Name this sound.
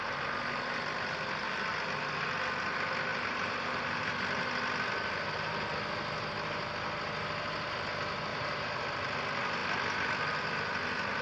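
tractor engine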